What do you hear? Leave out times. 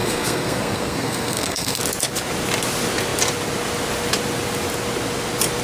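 Scattered sharp clicks and taps of off-screen handling.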